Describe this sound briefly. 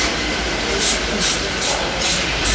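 Aerosol spray-paint can hissing as a bicycle frame is sprayed, with a steady low rumble underneath.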